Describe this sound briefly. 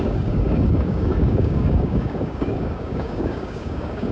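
Vintage steam-railway carriages running along the track at speed, a steady rumble with the clatter of wheels on the rails, heard from an open carriage window.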